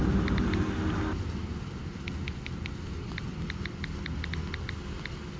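Light, sharp clicks from a phone's on-screen keyboard as a word is typed, about a dozen and a half taps coming singly and in quick runs, over a steady low background rumble that is louder in the first second or so.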